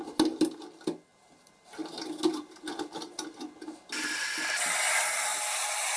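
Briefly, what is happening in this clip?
Plastic clicks and rubbing as the flush valve assembly is fitted back into a concealed cistern.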